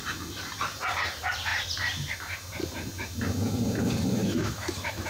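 Dogs at close quarters, with a low growl about halfway through and again briefly near the end.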